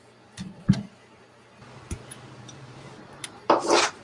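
Light plastic clicks and ticks from model-kit parts and runners being handled and clipped with hobby nippers, with a short knock about a second in and a louder rattling clatter near the end.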